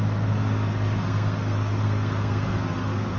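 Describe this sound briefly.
Cirrus SR22's six-cylinder piston engine and propeller running steadily, heard from the cockpit as a strong, even low hum.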